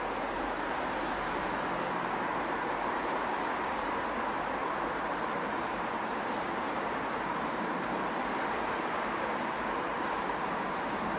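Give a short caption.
Steady, unbroken traffic noise heard inside a tiled pedestrian underpass, with a faint steady tone running through it.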